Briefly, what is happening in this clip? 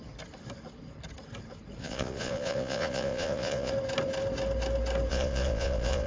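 Domestic sewing machine edge-stitching a folded fabric handle strap: a few sharp clicks.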